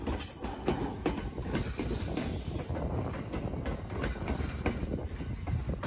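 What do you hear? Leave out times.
JR Yokosuka Line E217-series electric commuter train passing close by, its wheels clattering over the rails in a long run of irregular knocks over a steady rumble.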